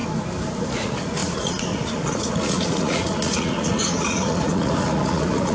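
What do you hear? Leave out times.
Irregular wet clicks and smacks of a baby long-tailed macaque biting and chewing watermelon.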